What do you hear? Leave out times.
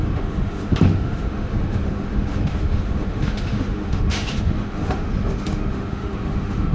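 Parts of a children's tricycle and its cardboard box being handled, with a few short knocks and rustles, over a steady low rumbling hum.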